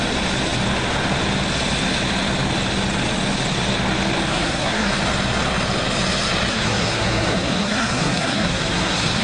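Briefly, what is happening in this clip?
AgustaWestland HH-101A Caesar helicopter running with rotors turning, a loud, steady rotor and three-turbine engine sound.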